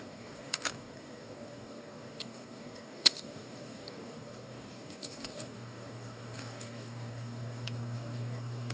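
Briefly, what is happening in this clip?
Handheld battery spot welder firing on nickel strip laid across cylindrical lithium-ion cells: a few sharp snaps.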